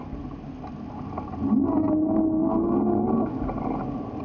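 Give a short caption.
Continuous ride noise: a steady hum and rumble whose pitch wavers and rises in places.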